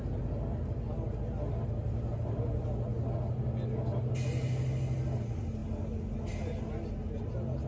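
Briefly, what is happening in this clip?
Volvo B9TL double-decker bus's diesel engine and Voith automatic gearbox heard from inside on the upper deck while driving, the engine drone pulling in long stretches and easing off between them.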